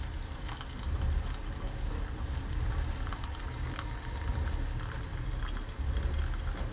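Hot water running from the tap of a railway carriage's boiler into a plastic mug, under a loud low rumble that swells and fades.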